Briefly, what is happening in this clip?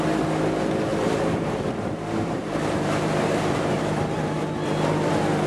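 Outboard motor of a small launch running steadily at cruising speed, its drone stepping to a new pitch a few times as the throttle changes, with wind buffeting the microphone and water rushing past the hull.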